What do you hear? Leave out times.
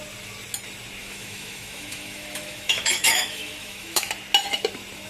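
Masala bubbling and sizzling in a nonstick pan on a gas burner.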